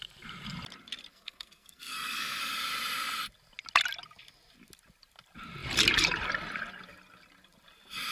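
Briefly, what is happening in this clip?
Open-circuit scuba diver breathing through a regulator underwater.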